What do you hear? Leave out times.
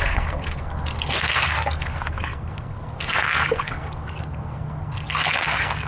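Lake water sloshing and splashing as metal camp cups are rinsed at the shoreline.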